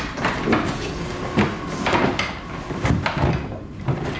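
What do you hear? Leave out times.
Irregular knocks, bumps and rattles of sports equipment, balls and sticks, being rummaged through and shifted by hand.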